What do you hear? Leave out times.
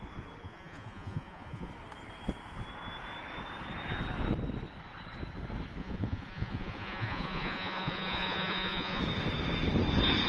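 Twin-engine Airbus A330 jet airliner on final approach passing low overhead, its engines giving a high whine that bends slowly in pitch over a low rumble.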